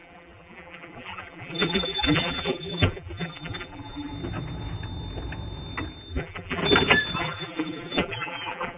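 Collapsible steel grille gate of an old passenger lift pulled shut with a rattling metal clatter and squeal. A steady hum and thin high whine follow while the lift runs, then the grille is rattled open again about six and a half seconds in.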